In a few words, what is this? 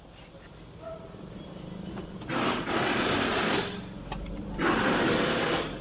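hiss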